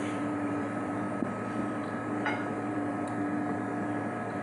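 Steady electrical hum of commercial kitchen equipment, with two light clicks of cutlery against a plate about one and a half and two and a half seconds in.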